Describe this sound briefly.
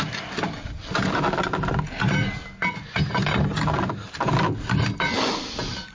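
Flatbed trailer strap winch being worked with a steel winch bar to tighten a load strap: irregular clicks, knocks and scraping of the bar and the winch ratchet.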